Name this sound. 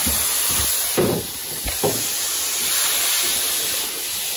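hiss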